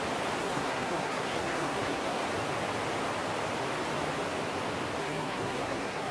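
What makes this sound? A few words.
rushing water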